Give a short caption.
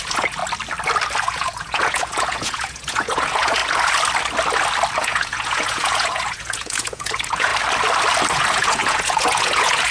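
Water splashing and trickling in an aluminium basin as raw chicken drumsticks are washed by hand, stirred and lifted out of the water.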